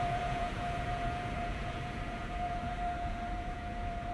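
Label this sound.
freight train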